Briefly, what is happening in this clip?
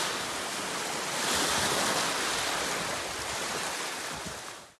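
Small waves breaking and washing onto a sandy shore.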